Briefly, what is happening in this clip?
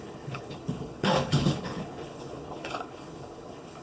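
Handling noises from craft materials being worked on.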